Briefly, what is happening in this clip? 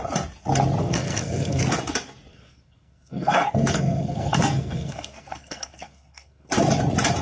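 Golden retriever growling over food.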